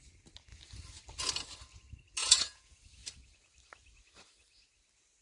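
Steel shovel blade scraping through dry, loose soil: two short scrapes about a second apart near the middle, with a few light taps and rustles of earth around them.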